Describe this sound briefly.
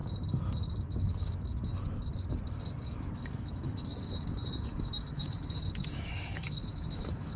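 Steady low rumble of wind on the microphone.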